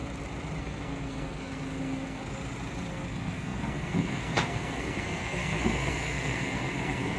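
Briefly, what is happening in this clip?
Kobelco hydraulic excavator's diesel engine running steadily with a hum.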